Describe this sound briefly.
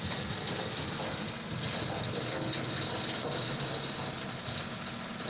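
Ashok Leyland tipper truck's diesel engine running steadily while the loaded body is raised to tip.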